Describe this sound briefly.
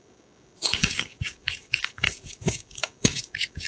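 Small plastic makeup tubes and caps handled and clicked together.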